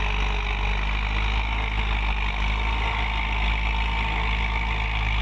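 Farm tractor's diesel engine running steadily under load as it pulls a tined cultivator through the soil.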